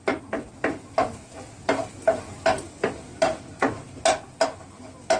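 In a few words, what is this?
spatula in pan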